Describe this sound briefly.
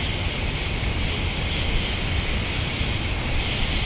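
An owl hooting in three bouts, each a quick run of short hoots, over a steady high chirring of night insects.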